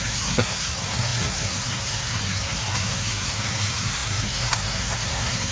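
Steady outdoor background ambience: an even hiss over a low hum, with faint ticks about one second and four and a half seconds in.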